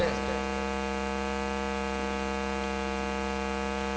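A steady electrical mains hum with a long row of overtones, carried through the microphone and sound system while nobody speaks.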